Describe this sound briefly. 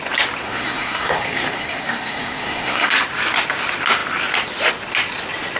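Irregular light wooden knocks and clicks as an antique wooden plough plane is handled, set down on a wooden workbench and turned over.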